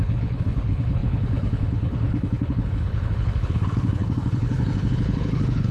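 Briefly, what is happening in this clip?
Motorcycle engine running steadily while riding.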